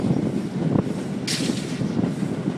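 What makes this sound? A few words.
steam locomotive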